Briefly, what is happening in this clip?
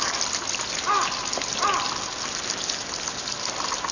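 Snowmelt dripping and trickling from the eaves of a snow-laden thatched roof: a steady fine patter of drops, with short pitched notes that come in groups of two or three.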